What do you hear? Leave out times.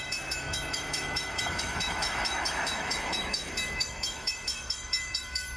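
A train running with a steady low rumble while its locomotive sounds a multi-note horn.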